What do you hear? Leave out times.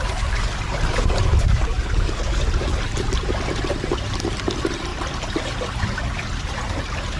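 Water trickling steadily in a flooded rice-paddy ditch, with a few faint clicks.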